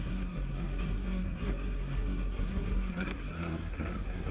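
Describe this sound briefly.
Briggs & Stratton LO206 single-cylinder four-stroke kart engine running under racing load, heard from on board.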